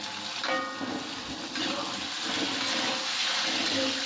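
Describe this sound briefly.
Food frying in hot oil, a steady sizzle.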